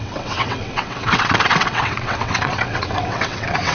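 A long cardboard box being opened by hand: the end flap is pulled open, with crackling and scraping of paper and cardboard and a few light knocks as the box is handled.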